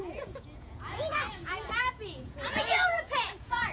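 Girls' high voices shouting and squealing excitedly during a fast ball game. A hand slaps the rubber ball right at the start.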